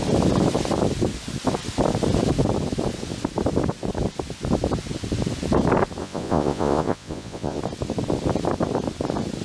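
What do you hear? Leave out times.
Steady hiss of wind through foliage.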